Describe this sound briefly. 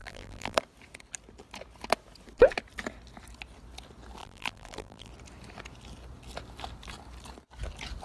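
Doberman chewing and crunching a hard homemade dog treat, with irregular sharp crunches and bites.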